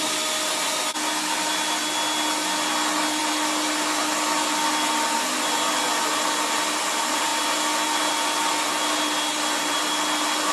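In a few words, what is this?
blender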